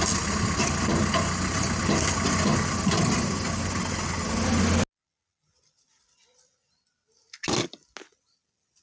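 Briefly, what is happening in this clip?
Excavator working rock.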